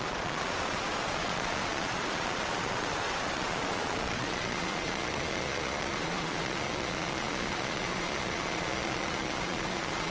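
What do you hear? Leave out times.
Model aircraft's motor and propeller heard loud and close from the plane's onboard camera. A rushing noise comes first.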